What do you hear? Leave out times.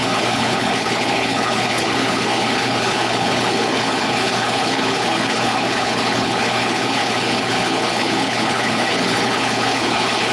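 About six hand deburring strokes rasping on a steel tube part.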